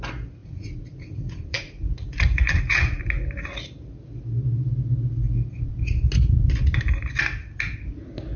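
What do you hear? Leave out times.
Hard plastic model-kit parts being handled and pressed together.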